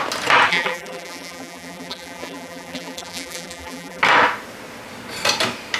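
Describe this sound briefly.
Clatter and knocks of hard objects being handled and set down while wiring.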